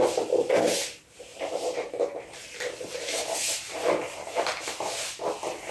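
Handheld eraser wiping marker off a whiteboard in a run of soft, irregular rubbing strokes.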